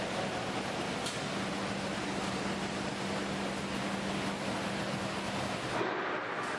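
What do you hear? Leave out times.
Steady loud hiss of an automatic spray-painting line at work.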